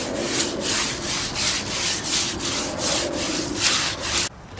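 A sponge rubbed back and forth over a freshly applied cement patch on a foundation wall to smooth it, a scratchy scrubbing in quick strokes about three a second, stopping just before the end.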